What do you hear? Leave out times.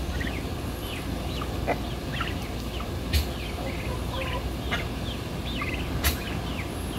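Young turkey poults peeping: many short high calls scattered throughout, over a low steady background hiss. A few sharp clicks stand out now and then.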